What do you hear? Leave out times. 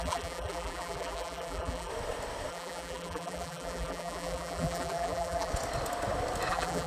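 Gauge 1 garden-railway model train running along the track.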